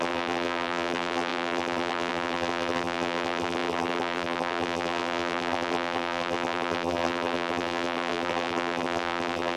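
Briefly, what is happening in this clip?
Whitewater river rapids rushing steadily over a standing wave.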